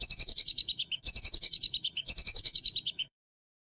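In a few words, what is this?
whistling duck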